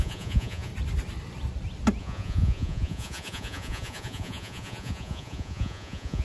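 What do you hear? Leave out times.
Hand drill friction fire.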